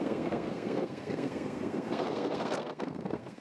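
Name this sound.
wind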